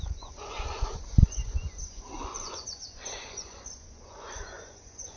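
Rural outdoor ambience: a steady high insect trill with a few short bird chirps. Soft rustling swells come roughly once a second, and there is a low thump early on.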